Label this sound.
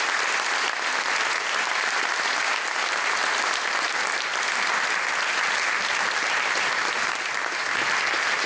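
applause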